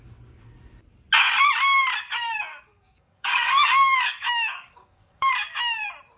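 Modern Game rooster crowing loudly three times in a row. The third crow is the shortest.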